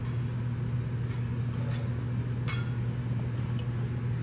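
A steady low machine hum from the restaurant, with a few light metal clicks, about one a second, from the chef's spatula on the teppanyaki griddle as he works an egg. The loudest click comes a little past halfway.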